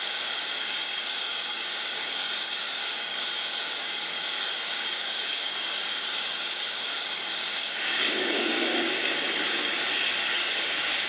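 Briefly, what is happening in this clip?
Pop-off steam sound of a Lionel VisionLine Union Pacific Big Boy O scale locomotive: a steady, loud hiss of the safety valves venting, played through the model's sound system.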